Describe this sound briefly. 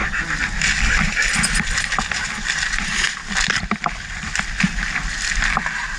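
Footsteps tramping through leafy undergrowth and dry leaf litter, with irregular sharp crackles and knocks from the carried plastic bucket and brush being pushed aside.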